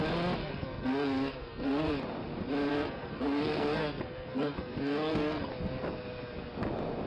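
Dirt bike engine revving up and falling back again and again, about once a second, as the rider works the throttle at speed over a loud rushing noise.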